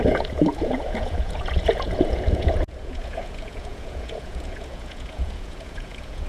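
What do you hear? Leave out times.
Water heard underwater through an action camera's waterproof housing: a steady low rumble with gurgling and sloshing, and scattered clicks and knocks.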